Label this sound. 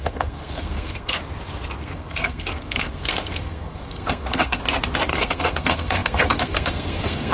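socket wrench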